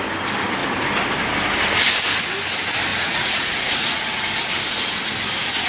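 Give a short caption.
Steady noise of road traffic, a truck on the road.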